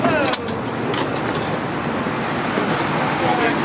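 Voices of people in a crowd over steady street and vehicle noise, with a few sharp clicks about half a second in.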